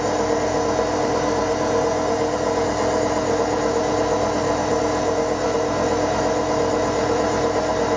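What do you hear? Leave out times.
Hoover AC158 Classica 1000 front-loading washing machine on spin, its motor and drum turning at a steady high speed and giving a steady whine of several tones over a rushing hum.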